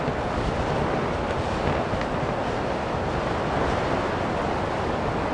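Steady rushing wind of a snow blizzard, an even noise that holds at one level throughout.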